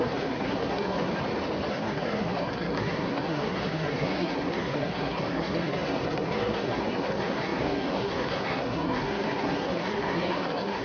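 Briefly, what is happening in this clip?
Freight train's covered hopper cars rolling past: a steady, loud rush of steel wheels on rail with continual clicks from the wheels running over the track.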